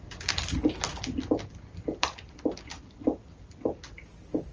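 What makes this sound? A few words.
chewing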